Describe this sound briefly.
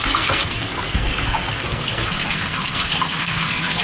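Water running steadily into a bathtub from the tap or shower, a constant splashing hiss.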